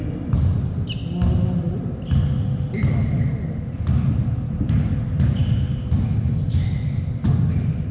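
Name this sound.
basketball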